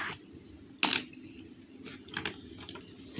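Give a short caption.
A few sharp clicks and taps of a plastic ballpoint pen against a notebook and table.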